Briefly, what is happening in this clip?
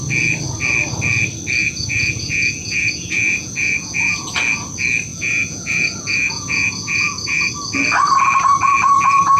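Zebra dove (perkutut) giving trilled coos.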